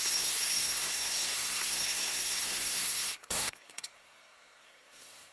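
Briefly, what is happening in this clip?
Compressed-air blow gun blasting coolant and chips off a workpiece in a milling-machine vise.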